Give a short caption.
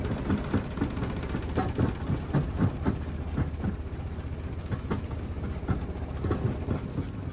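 Jaw crusher running with a steady mechanical hum.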